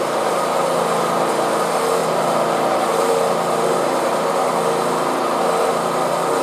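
Universal testing machine's drive running at a steady hum with several steady tones as it moves the machine's lower platen into position.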